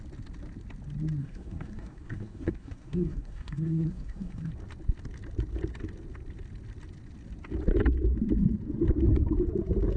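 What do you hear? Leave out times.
Water noise picked up by a camera underwater as a spearfisher swims: a heavy low rumble with scattered clicks and knocks, and a few short low pitched sounds.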